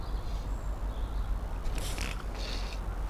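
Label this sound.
fly line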